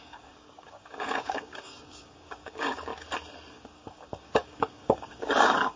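Sipping from a juice box through a straw: a few short, noisy slurping sips, with small clicks of the mouth and carton in between.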